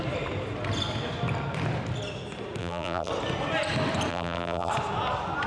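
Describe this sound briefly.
Futsal being played on a wooden sports-hall floor: the ball being kicked and bouncing, shoes squeaking, and players calling out to each other, all echoing in the large hall.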